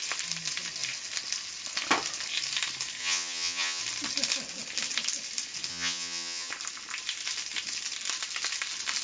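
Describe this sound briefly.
Slices of meat frying in a frying pan over a camping gas stove: a dense, crackling sizzle with small pops.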